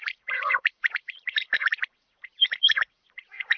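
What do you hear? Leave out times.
Common quail calling.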